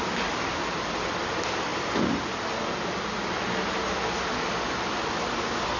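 Steady background noise, an even hum and hiss, with one short low bump about two seconds in.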